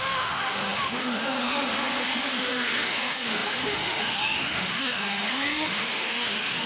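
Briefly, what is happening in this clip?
Several 1/5-scale RC trucks' small two-stroke petrol engines running at once, their pitches rising and falling as they rev up and ease off, overlapping one another.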